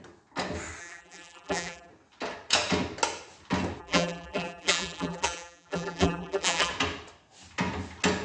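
Gearbox of a Ducati Scrambler 350 being clicked through its gears with the newly fitted gear-change lever: a run of metallic clicks and clunks, several a second, each ringing briefly.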